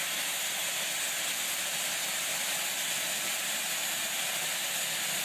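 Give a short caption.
CFM56 turbofan engine of a Boeing 737 running steadily on the ground on its first start: a constant rushing hiss with a faint high whine.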